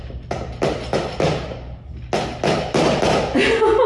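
Metal folding laundry drying rack clacking as its frame is pushed together and pulled apart: a quick run of sharp clacks about half a second in, then a second, louder run from a little past two seconds.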